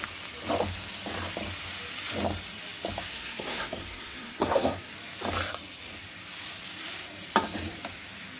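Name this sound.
stirring pan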